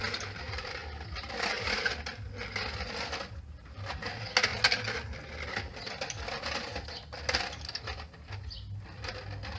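Plastic pull-along toy dragged by its string across patio tiles, its wheels and inner mechanism rattling and clicking, with a couple of brief pauses as the pulling stops and starts.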